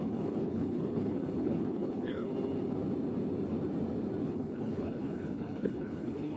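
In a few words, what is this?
airplane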